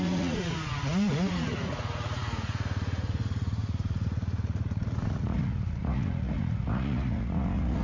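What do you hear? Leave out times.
Several off-road dirt bikes racing past, their engines revving up and down as the riders work the throttle.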